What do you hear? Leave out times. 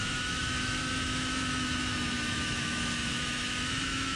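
Cinewhoop FPV drone's brushless motors and ducted propellers whining, several close pitches shifting with throttle.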